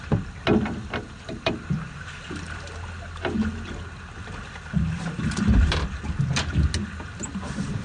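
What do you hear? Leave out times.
Water slapping against the hull of a small boat drifting with no engine running, with scattered sharp knocks and clicks of fishing gear and handling aboard.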